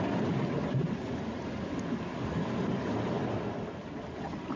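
Sea waves washing on the shore, a steady rushing noise, with wind buffeting the microphone.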